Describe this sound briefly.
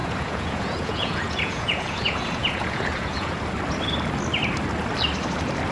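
Several songbirds chirping and trilling on and off over a faint, steady outdoor hiss.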